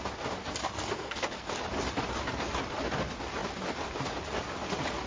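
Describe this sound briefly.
Close-up eating sounds: fingers squishing and mixing rice, noodles and curry on a plate, and open-mouthed chewing, with many small clicks and smacks going on without a break.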